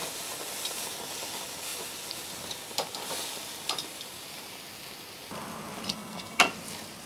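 Beef steaks sizzling on the infrared sear burner of a Napoleon gas grill, a steady hiss that swells a little past the middle. Metal tongs click sharply against the stainless grate a few times as the meat is turned, the loudest click near the end.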